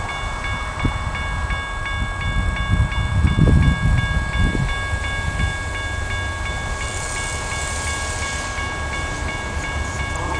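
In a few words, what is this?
crossing bell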